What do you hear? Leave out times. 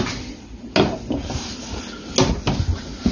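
Footsteps and handling noise in a narrow train-car corridor: soft irregular thuds with scattered rubs and sharp clicks.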